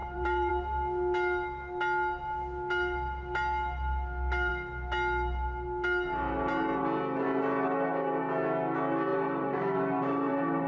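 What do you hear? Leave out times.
Church bells ringing.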